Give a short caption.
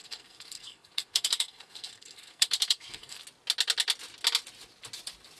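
Polythene sheeting crackling and rustling in repeated short bursts as it is pulled taut over a timber frame, mixed with sharp clicks as it is stapled down.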